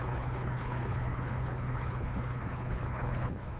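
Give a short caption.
Road noise inside a moving car: a steady low drone of tyres and engine under a broad rush of passing air and traffic.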